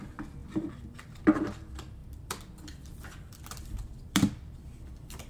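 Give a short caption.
Panini Prizm trading cards being flipped through and handled: a steady run of light clicks and snaps of card stock.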